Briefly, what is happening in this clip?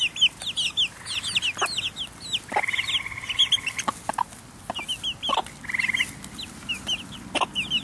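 A flock of chickens with young chicks: the chicks peep in rapid high runs throughout, while the hens cluck, with scattered sharp short clucks standing out as the loudest sounds.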